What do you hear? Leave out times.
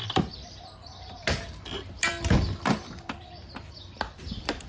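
Sharp metal clicks and knocks as a Honda PCX scooter's centre stand is footed down and the scooter is rocked up onto it.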